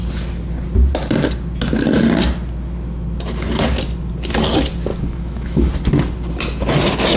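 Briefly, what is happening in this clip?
A cardboard parcel being opened by hand: packing tape ripped off, cardboard flaps handled.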